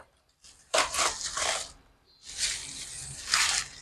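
Cardboard box and plastic wrapping crinkling and scraping as a plastic-wrapped gorilla tripod is pulled out of its box, in two rustling bursts about a second apart.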